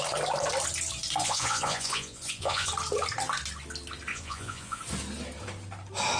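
Water splashing and running in a bathroom sink as a towel is soaked and wrung out for a hot-towel compress. There is another brief splash near the end.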